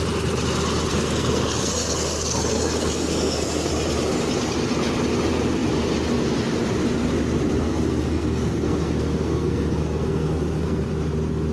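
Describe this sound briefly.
Combine harvester running steadily while cutting ripe paddy: a loud, continuous engine hum with the mechanical din of the cutting header and threshing works.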